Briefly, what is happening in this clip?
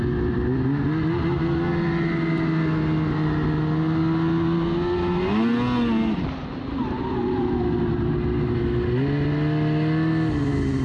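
2002 Arctic Cat ZR 800 snowmobile's two-stroke twin engine running under way. Its pitch rises and falls several times as the throttle is worked.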